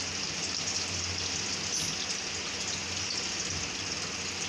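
Sliced onions frying in hot oil in a steel kadai: a steady sizzling hiss with many small scattered pops.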